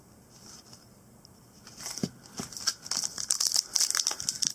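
Foil trading-card pack wrapper being crinkled and torn open by hand. It starts about two seconds in, after a quiet stretch, as a dense crackling that grows louder.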